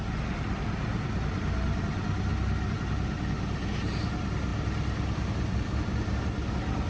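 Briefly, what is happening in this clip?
1987 GMC Sierra pickup's engine idling steadily; the sound starts abruptly a moment in.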